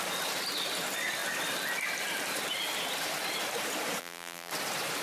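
Flowing stream water running steadily, a continuous rushing and babbling, with a few faint high wavering notes between about a half and three seconds in.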